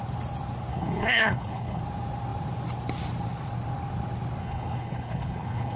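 Orange-and-white domestic cat giving one short meow about half a second in, rising in pitch, over a steady background hum.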